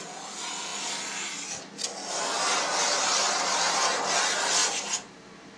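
Long knife drawn through set cheese curd in a stainless steel vat, a rubbing, scraping rasp in two strokes with a short break about one and a half seconds in, dying away about a second before the end.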